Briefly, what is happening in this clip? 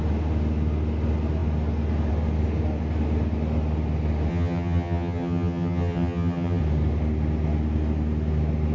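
Single-engine light aircraft's engine and propeller droning steadily, heard from inside the cabin at cruise.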